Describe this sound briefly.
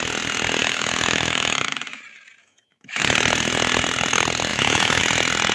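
A 900-watt corded electric demolition hammer driving a pointed chisel bit into a concrete slab to break a hole.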